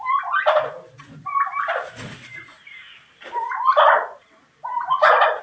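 Domestic turkey tom gobbling four times, about once every second and a half; each gobble is a quick rattling call.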